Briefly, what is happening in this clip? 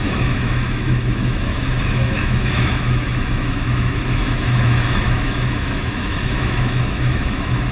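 Autorack freight cars rolling past at track side, a steady low rumble of steel wheels on rail.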